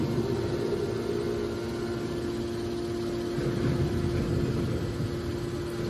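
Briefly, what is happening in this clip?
Hydraulic power unit of a scrap metal baler, electric motors driving the pumps, running with a steady hum.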